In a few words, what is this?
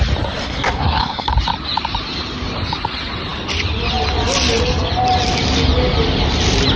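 birds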